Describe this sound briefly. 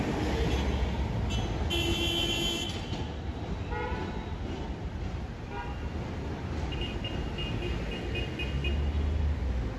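Steady city street traffic rumble with horns sounding.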